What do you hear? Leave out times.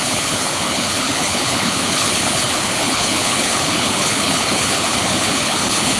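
Water pouring over an overflowing dam spillway and cascading down a rocky channel.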